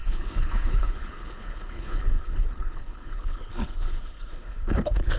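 Broken surf washing and splashing around a stand-up paddleboard, heard close from board level, with a steady low rumble and a cluster of sharper splashes near the end.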